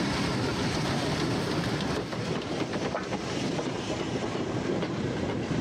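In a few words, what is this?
steam train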